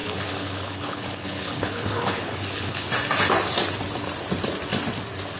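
Thick chilli sambal bubbling and popping as it simmers in a wok, with a couple of brief knocks about three seconds in.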